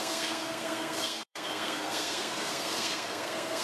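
Steady machinery noise of a hard-candy production line: a constant hum with a hiss that swells and fades every second or so. The sound cuts out completely for an instant about one and a half seconds in.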